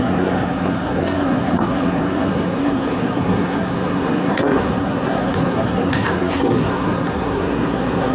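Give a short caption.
Scattered clicks and knocks of a 2011 Acura MDX's plastic air filter housing cover being handled and pried open.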